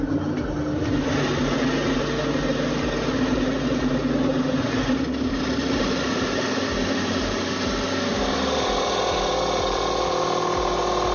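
Drill press running as a conical step drill bit cuts into a brake disc, boring out its centre hole: a steady machine hum whose tone shifts a couple of times as it cuts.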